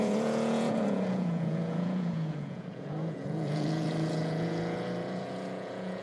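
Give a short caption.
Race car engine, an open-wheel Indy-style car, running as it circles the roundabout: it grows louder and rises in pitch as it approaches.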